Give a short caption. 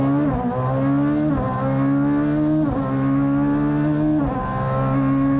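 Fiat 126 prototype race car's engine heard from inside the cockpit, revving hard and pulling through the gears.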